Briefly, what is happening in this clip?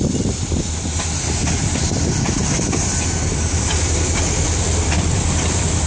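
Freight cars of a long freight train rolling past close by: steel wheels clicking over the rail joints over a steady rumble.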